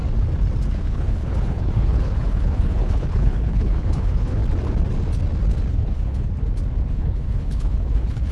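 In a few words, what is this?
earthquake rumble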